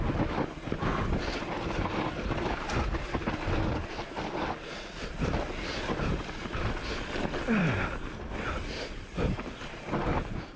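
Wind buffeting the microphone of a mountain bike's on-board camera, mixed with the rush of tyres on a rough trail and frequent knocks and rattles from the bike over bumps. A few short falling tones sound near the end.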